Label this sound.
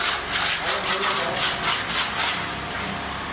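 hand tool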